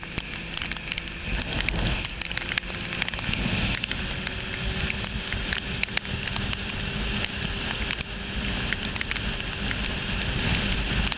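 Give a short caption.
Sport motorcycle riding at road speed on a wet road: a constant rush of wind noise crackling on the camera microphone.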